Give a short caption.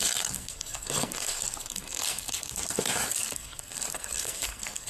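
A parcel wrapped in clear plastic tape and brown paper being cut and torn open, its plastic wrap crinkling and crackling in irregular bursts.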